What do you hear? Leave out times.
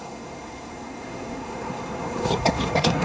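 Car keys jangling and clicking in the ignition of a Honda Civic Aerodeck as the key is tried again, in a run of irregular light clicks and rattles with no engine cranking: the battery is completely dead.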